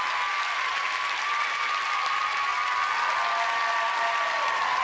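Studio audience applauding steadily, with long high-pitched cheers held over the clapping.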